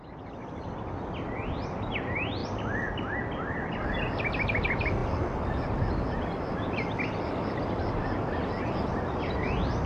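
Several birds calling over steady outdoor background noise: repeated short rising whistled notes, with a quick run of short chirps about three and a half to four and a half seconds in. The sound fades up from silence at the start.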